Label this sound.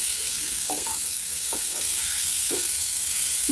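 frying food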